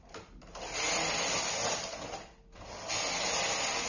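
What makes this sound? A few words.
knitting machine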